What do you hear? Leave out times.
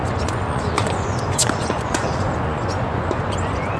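Sharp knocks of a tennis ball being struck and bouncing on court, in two pairs, over a steady background hiss.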